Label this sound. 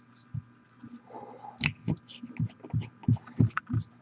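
handling noise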